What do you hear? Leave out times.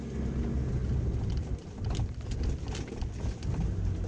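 Car driving along a bumpy unpaved track, heard from inside the cabin: a loud, heavy low rumble with scattered knocks and rattles as it jolts.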